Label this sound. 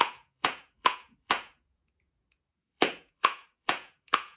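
wooden spoons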